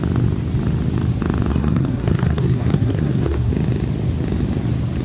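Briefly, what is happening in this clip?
Domestic cat purring steadily, close up.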